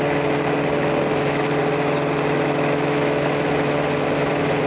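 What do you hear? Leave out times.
Multirotor camera drone's motors and propellers humming steadily while it hovers.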